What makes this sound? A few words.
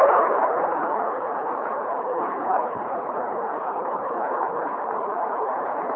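car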